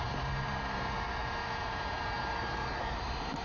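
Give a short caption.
A 1500-watt electric heat gun running steadily, its fan blowing with a whine of several steady tones.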